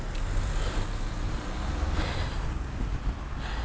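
Wind rumbling on the microphone of a bicycle-mounted camera while riding in traffic, with road and traffic noise under it. Two short hissing swells come about two seconds in and near the end.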